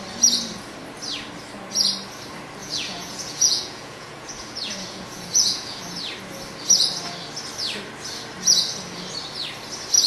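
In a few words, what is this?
bird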